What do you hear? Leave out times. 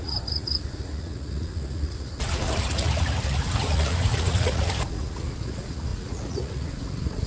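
Insect trilling at one high, steady pitch. It comes first as two short triple chirps.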